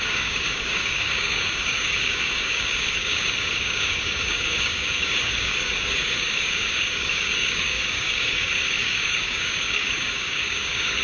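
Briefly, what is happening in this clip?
Steady rush of wind and road noise from a car driving at speed on a racetrack, heard through a camera mounted on the outside of the car.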